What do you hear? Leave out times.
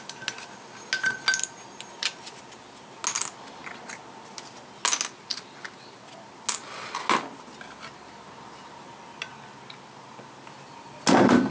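Light clicks and taps of a pick and small shims against a Kohler engine flywheel and a metal workbench.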